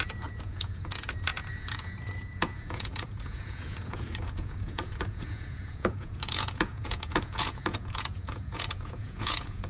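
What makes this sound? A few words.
ratchet wrench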